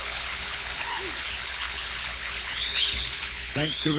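A concert audience applauding after the end of a live rock performance, heard at a modest level, with a couple of high whistles in the middle. A voice from the recording starts just before the end.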